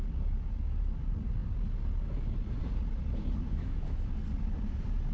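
Steady low rumble of a moving passenger train heard from inside the coach: wheels and running gear on the track.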